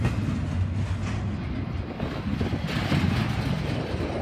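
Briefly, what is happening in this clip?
Double-stack freight train's container well cars rolling past: a loud, steady rumble of steel wheels on rail, with occasional knocks.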